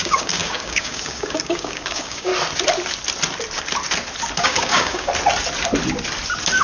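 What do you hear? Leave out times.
Four-week-old schnauzer puppies eating their first solid food from steel bowls: many small clicks and smacks of mouths in the food, with short squeaks scattered throughout.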